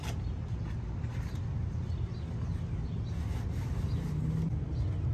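Light handling noise of a model train passenger car being eased out of its cardboard box: faint rustling and a couple of small clicks near the start, over a steady low hum.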